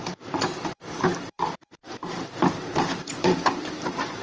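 A spoon stirring flour and water in a bowl, faint irregular taps and scrapes against the bowl as the flour is mixed into a thin, lump-free paste.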